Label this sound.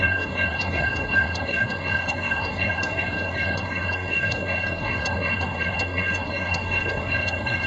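crossing bell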